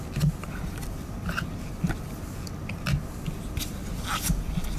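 Glossy trading cards being shuffled and flicked through in gloved hands: soft slides of card stock with light clicks as cards are tapped and moved. The sharpest tap comes about half a second in and another about three seconds in.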